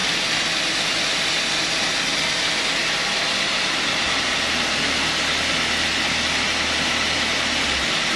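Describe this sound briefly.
Band sawmill running between cuts, a steady mechanical hum and hiss at a constant level while the blade turns without cutting.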